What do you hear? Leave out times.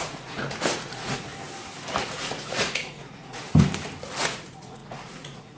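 Foam wrap and plastic packaging rustling and scraping as a shock absorber is handled in a cardboard box, with three dull knocks of the parts against the box.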